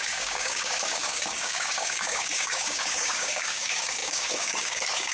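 Steady rain, with a stream of rainwater pouring and splashing into a basin already full of water and drops spattering on the puddled ground: a dense, even hiss with many small splashes.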